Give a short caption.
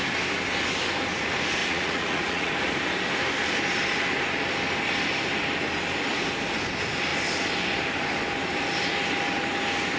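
Boeing 767 jet airliner on the apron, its turbines running steadily with a constant high whine over a broad rushing noise.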